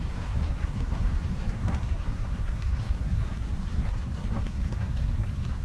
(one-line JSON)
{"title": "Chapel Fields, Helperthorpe, Malton, UK - occasional thunder ...", "date": "2019-08-04 21:15:00", "description": "occasional thunder ... SASS on a tripod ... bird calls ... starling ... background noise ... traffic etc ...", "latitude": "54.12", "longitude": "-0.54", "altitude": "77", "timezone": "Europe/London"}